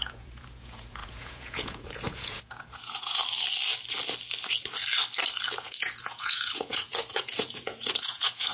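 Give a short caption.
Close-miked biting and chewing of a fried cheese ball.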